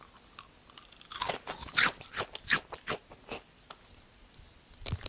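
Close-up ASMR crunching and chewing of a crisp snack. A dense run of crunches starts about a second in and lasts under two seconds, followed by scattered smaller crunches and a few sharp clicks near the end.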